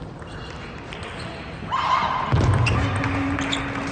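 Table tennis ball clicking off the bats and table in a rally, starting about halfway through, with a low thump as it begins and background hall noise.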